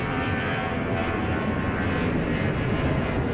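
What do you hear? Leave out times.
Jet airliner's engines at takeoff thrust as it lifts off and climbs away: a continuous roar.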